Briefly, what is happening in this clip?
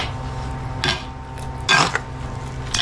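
Metal spoon stirring and mashing chickpeas and soaked bread in a ceramic plate: soft squishing with scattered clinks and scrapes of the spoon against the plate, over a steady low hum.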